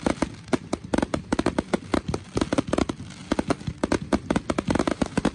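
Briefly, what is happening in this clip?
Fireworks finale barrage.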